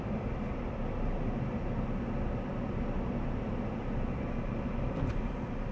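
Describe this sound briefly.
A vehicle's engine running steadily at low speed, a continuous low rumble.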